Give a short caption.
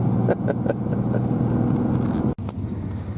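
Pickup truck engine running steadily, a low even hum heard from inside the cab.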